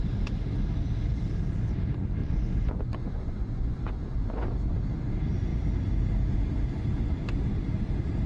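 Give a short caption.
Airliner cabin noise on the descent to landing: a steady rumble of engines and rushing air with a faint steady whine over it, and a few faint clicks.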